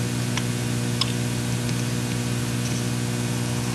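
Steady low hum with a few faint ticks, the last a little louder near the end, as tweezers and a soldering iron tip are worked at a wire on a small flight-controller circuit board.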